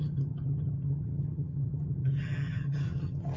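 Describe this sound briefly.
Handling noise as a Glock 30 pistol is taken out of its packaging.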